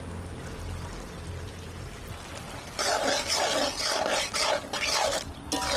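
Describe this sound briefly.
Metal spatula stirring and scraping a pumpkin-leaf and potato curry around a metal kadai, mixing in ground poppy seed.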